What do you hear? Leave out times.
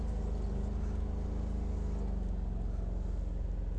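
2018 Polaris RZR XP Turbo's turbocharged twin-cylinder engine running while driving, its pitch easing off and picking up again with the throttle.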